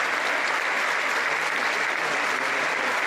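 A large concert-hall audience applauding steadily, a dense even clapping from many hands.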